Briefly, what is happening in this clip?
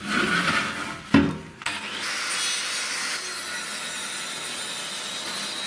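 Homemade angle-grinder-driven table saw.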